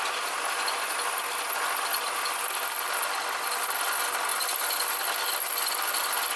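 DoALL vertical band saw running, its blade cutting through a thick block of 7075 aluminum: a steady, even, mostly high-pitched sawing noise.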